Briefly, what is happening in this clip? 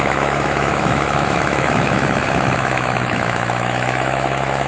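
Diesel engine of a tractor hauling a heavy load of sugarcane, running hard and straining.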